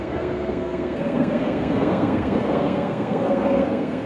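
A steady engine drone with a faint steady tone in it, swelling through the middle and easing slightly near the end.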